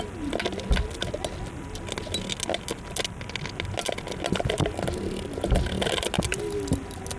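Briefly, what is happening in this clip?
Plastic and metal parts of an inkjet printer's print-head carriage and rail assembly being handled and pulled apart: irregular clicks, knocks and light rattles, with a few faint squeaks.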